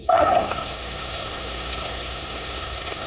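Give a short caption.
Chopped onion hitting hot cooking oil in a pan and starting to sauté.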